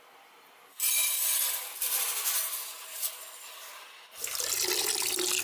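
Granulated sugar poured into a non-stick pan, a dry hiss. Then, about four seconds in, water is poured onto the sugar to make sugar syrup, a louder splashing pour.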